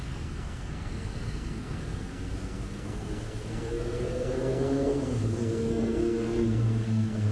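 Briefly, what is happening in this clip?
Busy road traffic: cars and motorcycles running and passing close by.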